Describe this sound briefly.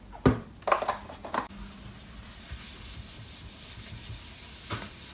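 A sponge rubbing and scrubbing over a stainless steel sink and drainer.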